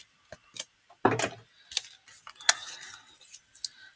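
Clear plastic cutting plates from a die-cutting machine being opened and handled: scattered light clicks, one louder knock about one and a half seconds in, and a short rustle of card near the three-second mark.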